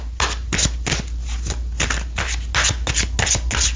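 A tarot deck being shuffled in the hands: a quick, irregular run of card flicks and slaps, several a second.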